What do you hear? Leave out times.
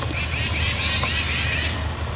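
Songbirds chirping and calling in woodland, many short repeated notes, over a steady low rumble.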